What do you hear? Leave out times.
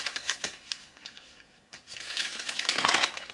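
Kraft-paper mailer packaging crinkling and rustling as it is opened and handled.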